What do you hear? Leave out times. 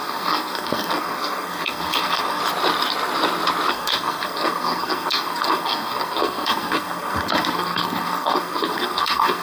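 A person chewing and crunching mouthfuls of food, raw leafy greens among them, with frequent sharp mouth smacks and clicks.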